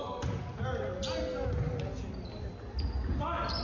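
Volleyball rally in a gym: the serve and the following passes and hits are sharp slaps of hands on the ball, several in a few seconds, echoing in the hall, with players shouting between the contacts.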